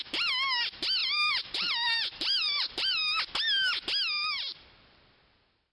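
Mouth-blown predator call sounded in a fast series of high, wavering squeals, about two a second, to lure in coyotes; the squealing stops a little past four and a half seconds in.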